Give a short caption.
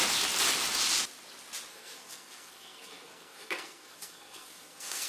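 A large plastic sack of sugar crinkling and rustling as it is gripped and hauled.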